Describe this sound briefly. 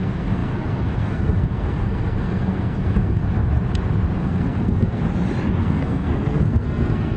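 Steady low road noise of tyres and engine inside a car cabin, driving at highway speed.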